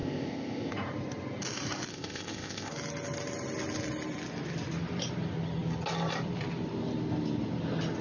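Stick welding on a steel truck front axle beam: the arc's intermittent crackle over a steady low electrical hum. Scattered metallic clinks run through it, with a sharp metal knock about six seconds in.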